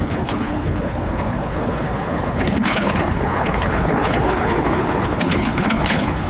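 Kubota mini excavator's diesel engine running steadily as the boom and bucket are worked, with scattered sharp clicks and knocks, most of them in the second half.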